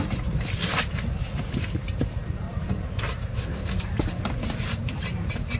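Scattered sharp clicks and knocks of knives trimming the stems of harvested jackfruit and of the fruit being handled, at irregular intervals over a steady low rumble.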